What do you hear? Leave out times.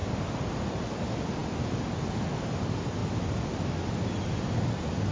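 Steady hiss with a low rumble underneath and no distinct events.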